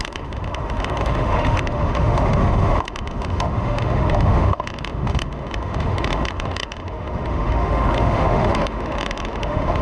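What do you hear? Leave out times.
Riding a bicycle along a city bike lane, heard from a camera on the bike: wind rumbling on the microphone, sharp clicks and rattles as the bike goes over bumps, and the wash of car and motorbike traffic passing alongside, swelling and fading.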